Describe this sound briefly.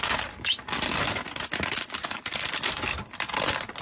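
Toy packaging and wrapping being torn and crinkled by hand.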